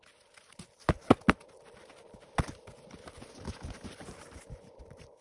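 Boots crunching and stamping in snow while camping gear is handled: three sharp knocks in quick succession about a second in, another a little later, then a run of small crunches and rustles.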